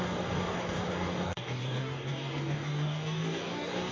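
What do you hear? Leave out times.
Light Limited Pro Stock pulling tractor's turbocharged diesel engine at full throttle on a pull.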